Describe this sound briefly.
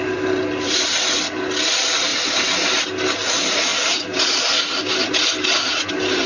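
Sandpaper rubbing against a spinning elm vase on a wood lathe, over the steady hum of the lathe running. The hiss of the abrasive on the wood comes and goes in strength as the sanding pressure changes.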